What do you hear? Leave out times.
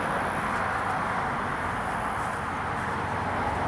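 A fire engine idling steadily, a low engine drone under a broad rushing noise.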